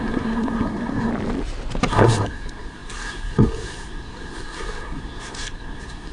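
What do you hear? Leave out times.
Food-preparation handling sounds.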